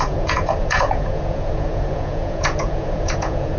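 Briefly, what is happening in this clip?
Typing on a computer keyboard.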